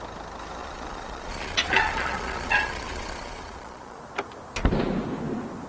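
A steady low mechanical hum like a running engine, with a few sharp clicks and knocks and one heavy thump about four and a half seconds in.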